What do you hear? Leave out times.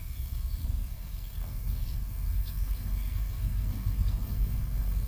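Rural field ambience recorded with a spaced A/B pair of omnidirectional microphones about 65 cm apart.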